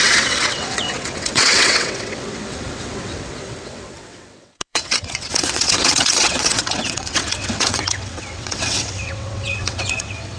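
Dry palm fronds rustling and crackling as they are dragged and handled, with one loud crunch about one and a half seconds in and a run of quick crackles in the second half. Birds chirp faintly in the background.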